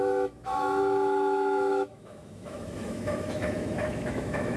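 Live steam locomotive's whistle sounding a chord of several notes at once in two blasts, a short one cut off about half a second in and a longer one of about a second and a half. The engine then rolls forward with hissing steam and light clicking.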